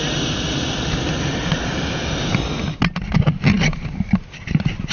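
Hot-air balloon propane burner firing, a steady roar that starts suddenly and cuts off about three seconds in. After it, irregular knocks and low rumbles.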